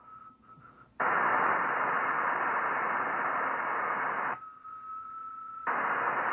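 Icom IC-9700 receiving an empty single-sideband satellite downlink: steady radio hiss. The hiss cuts out twice, at the start and again about four seconds in, while the radio briefly transmits, and a steady high tone is heard in each gap. The first tone is broken; the second is held for just over a second.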